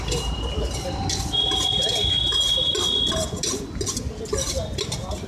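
Scattered light clinks and taps of metal utensils and bowls at a street-food stall over a low hum of street noise, with a steady high tone held for about a second and a half between about one and a half and three seconds in.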